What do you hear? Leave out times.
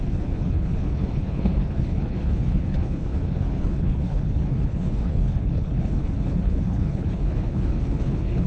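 Steady low cabin rumble of a jet airliner taxiing.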